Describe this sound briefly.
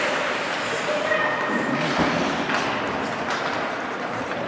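Ice hockey play in an indoor rink: skates scraping the ice, with sharp clacks and thuds of sticks, puck and boards scattered throughout. Players' and onlookers' voices call out several times over it.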